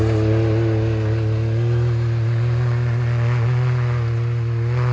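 Can-Am Maverick X3 side-by-side's turbocharged three-cylinder engine running hard at steady revs, its pitch barely wavering, as the machine slides in circles on snow.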